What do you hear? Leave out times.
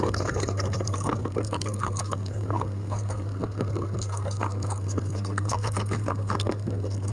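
Fingers squelching and mixing a wet mash against a steel plate: dense, crackly, sticky clicks and scrapes that come in busy stretches, over a steady low hum.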